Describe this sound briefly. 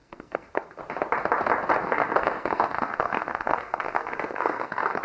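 A crowd applauding.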